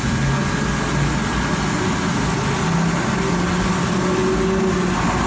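A steady low mechanical hum with a constant hiss and no distinct events.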